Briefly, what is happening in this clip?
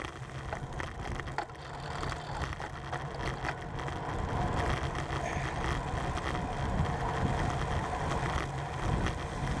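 Steady wind and road noise from a racing bicycle at speed: wind on the microphone over tyre hum and drivetrain whirr.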